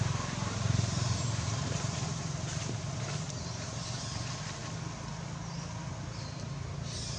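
Steady low engine hum, easing a little partway through, with a brief high hiss near the end.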